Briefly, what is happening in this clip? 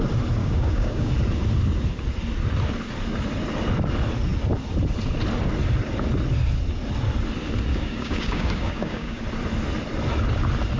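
Wind buffeting the microphone while a 2021 Trek Slash 7 mountain bike rides down a dirt flow trail, with tyre noise and frequent knocks and rattles from the bike over bumps.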